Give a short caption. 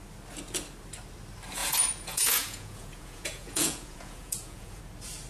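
Small hard pieces, ceramic processors and their metal caps, clinking and clattering against a metal plate in a string of sharp clicks.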